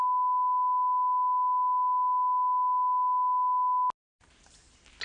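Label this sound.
test tone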